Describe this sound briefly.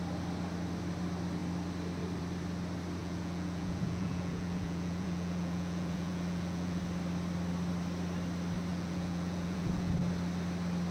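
Steady low mechanical hum with an even hiss over it, from machinery running continuously.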